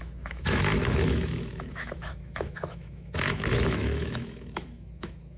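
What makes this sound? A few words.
door stopper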